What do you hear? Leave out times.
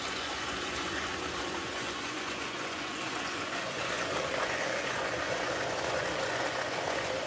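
Miyako electric hand mixer running steadily at high speed, its beaters whisking eggs and sugar in a plastic bowl.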